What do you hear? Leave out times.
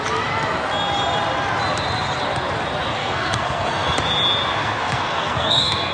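Volleyball being struck and bouncing in a rally, with sharp hits scattered through a steady din of crowd chatter and player voices echoing in a large indoor hall.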